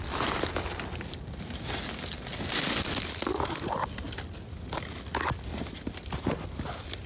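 Footsteps in dry fallen leaves on a forest floor: irregular rustling and crunching, with one louder crunch about two and a half seconds in.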